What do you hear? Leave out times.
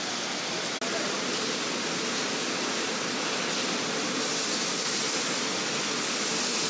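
Steady machinery din of a newspaper printing plant.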